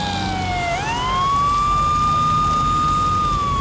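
An emergency vehicle siren wailing: its pitch slides down, sweeps back up about a second in, holds high, and begins to fall again near the end.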